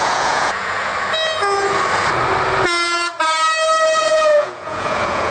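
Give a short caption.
A run of short clips of British passenger trains sounding their horns as they pass at speed, each clip cut abruptly into the next. The horns blow in high and low notes, some dropping in pitch as the train goes by, over the rush of the trains on the rails.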